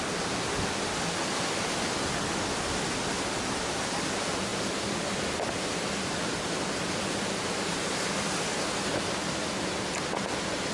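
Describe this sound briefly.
Steady, even rush of a stream cascading over rock through a gorge, falling from pool to pool.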